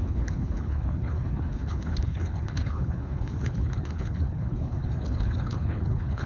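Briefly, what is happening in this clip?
Steady low rumble with scattered sharp clicks and crackles.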